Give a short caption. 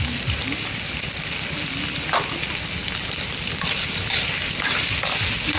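Eel pieces sizzling in a metal wok over a wood fire, a steady frying hiss broken by frequent sharp clicks and scrapes as the food is stirred against the pan.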